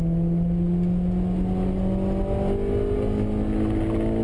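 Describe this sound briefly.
Honda S2000 (AP1) 2.0-litre four-cylinder engine under hard track driving, heard inside the cabin. The note climbs steadily.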